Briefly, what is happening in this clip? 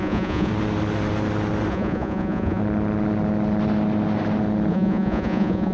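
Light aircraft's engine and propeller running steadily in flight, heard from on board.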